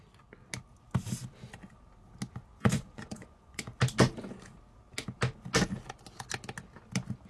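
The can opener of a Leatherman Juice S2 multitool levering and punching its way through the lid of a tin can, pounding through rather than slicing. It makes a run of irregular sharp metal clicks, a few a second.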